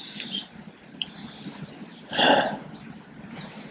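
Small birds chirping in the background, many short high thin calls, some sliding in pitch. Two brief louder noises cut in, about two and a half and three and a half seconds in, as the brake shoes and springs are worked on by hand.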